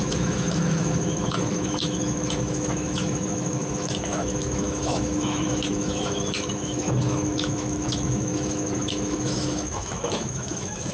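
Close-miked eating by hand: chewing with sharp wet mouth clicks and smacks every second or so while fingers mix rice and curry on a steel plate. A steady high whine and a low hum run underneath; the hum stops near the end.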